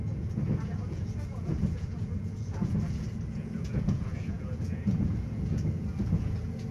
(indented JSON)
{
  "title": "Szklarska Poręba, Poland - (895) Train ride",
  "date": "2022-02-17 12:30:00",
  "description": "Binaural recording of a train ride from Szklarska Poręba Górna -> Szklarska Poręba Jakuszyce.\nRecorded with DPA 4560 on Sound Devices MixPre-6 II.",
  "latitude": "50.84",
  "longitude": "15.51",
  "altitude": "719",
  "timezone": "Europe/Warsaw"
}